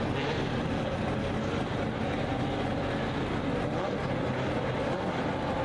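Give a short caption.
A pack of four-cylinder Super Stock dirt-track race cars running together, their engines blending into a steady drone with a few engine notes gliding up and down as the cars go around.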